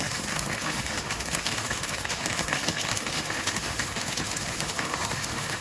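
Meatless Persian vegetable stew (khoresh) bubbling at a steady simmer in an open pot, a constant crackly hiss.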